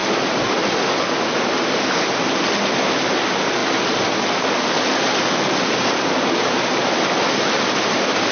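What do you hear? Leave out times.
Steady rush of ocean surf and wind, with wind buffeting the microphone.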